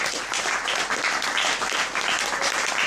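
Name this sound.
audience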